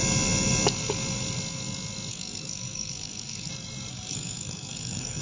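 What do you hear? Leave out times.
A small ultrasonic cleaner running with its liquid-circulation pump: a steady mechanical hum and hiss with several steady tones.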